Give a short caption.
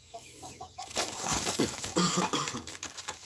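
Egg-bound hen clucking while held in a man's hands.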